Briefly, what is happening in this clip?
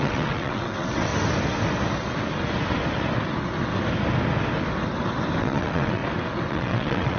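Hose-fed gas blowtorch burning steadily.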